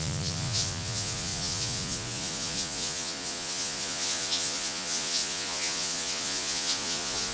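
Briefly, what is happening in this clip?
Shower running: a steady hiss of water spraying down onto a man's back and a tiled wall.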